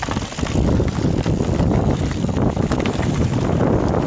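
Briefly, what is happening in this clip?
Mountain bike being ridden on a trail, filmed from the rider.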